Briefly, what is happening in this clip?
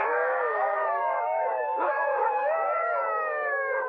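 A pack of huskies howling together, many voices overlapping in long, wavering howls that rise and fall without a break.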